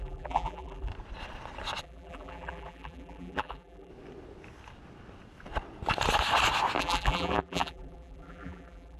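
Irregular rustling and scraping noises, with one sharp click about three and a half seconds in and a louder rush of noise lasting nearly two seconds midway through.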